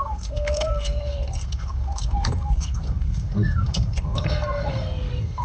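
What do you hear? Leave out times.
Close-up chewing of a chicken and bacon club sandwich: many small, wet mouth clicks and crunches over a low steady hum.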